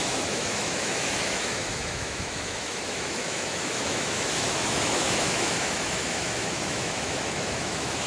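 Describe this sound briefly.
Waves breaking and washing against a rocky shore, mixed with wind blowing across the microphone.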